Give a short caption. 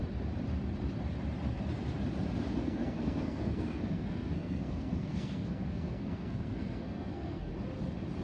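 Freight train cars rolling past close by: steady rumble of steel wheels on the rails.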